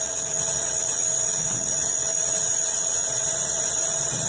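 Steady machine hum with a constant high air hiss from the running fluid-bed coating equipment and its process-air supply.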